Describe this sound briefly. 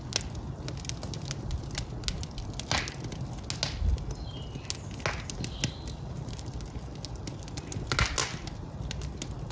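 Wood fire of split logs burning in a brick fireplace: irregular crackling with sharp pops.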